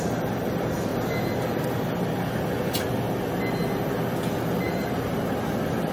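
Automated boat loader running, heard within steady factory machine noise: a low, even hum with a few faint clicks.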